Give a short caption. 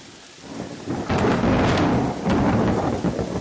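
Steady rain falling.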